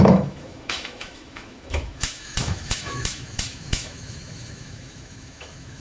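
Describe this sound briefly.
Clicks and clunks at a gas hob.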